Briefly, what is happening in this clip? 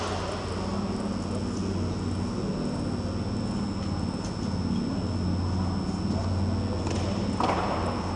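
A steady low mechanical hum filling a large hall.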